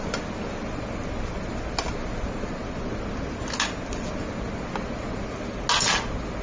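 Light clicks and clinks against a stainless steel plate as hands roll epoxy clay into a thin rope on it. The loudest is a short clatter about five and a half seconds in, all over a low steady hiss.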